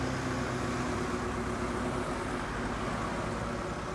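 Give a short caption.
A convoy of large farm tractors driving past one after another, their diesel engines running in a continuous drone with tyre noise on the road. The engine pitches drift up and down as each tractor goes by.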